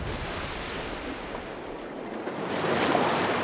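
Ocean water washing steadily, swelling louder about three seconds in.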